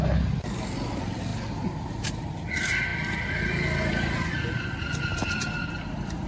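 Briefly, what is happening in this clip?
Roadside traffic rumble with a few sharp clinks of steel bowls and plates.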